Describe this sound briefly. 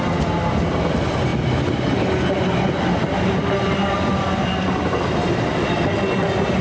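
VIA Rail passenger coaches rolling past at track level, a steady loud noise of wheels running on the rails.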